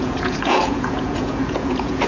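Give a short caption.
Golden retriever eating chunks of apple and pineapple from a plastic bowl: irregular crisp crunches and chewing.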